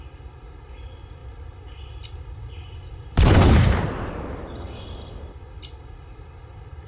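A single loud gunshot blast about three seconds in, as from the gun mounted on the horse, dying away over about two seconds. Faint bird chirps and wind sit in the background around it.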